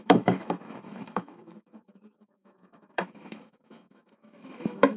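Metal spoons scraping and clinking against ceramic plates and a plastic serving bowl as rice and chicken curry are scooped, with a few sharp clicks among softer scrapes.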